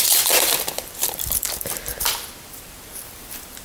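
Foil wrapper of an Upper Deck hockey card pack being torn open and crinkled by hand, crackling for about two and a half seconds, then going quiet.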